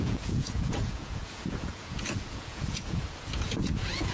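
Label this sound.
car seat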